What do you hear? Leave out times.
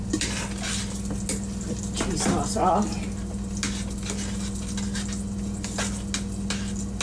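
A metal spoon stirring broccoli into cheese sauce in a stainless steel saucepan, clinking and scraping irregularly against the pot.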